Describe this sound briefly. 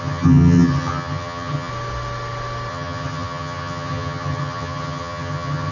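Steady electrical mains hum on the recording.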